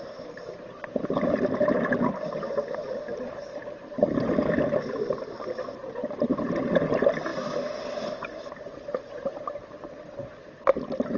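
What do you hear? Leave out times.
Scuba diver breathing through a regulator underwater.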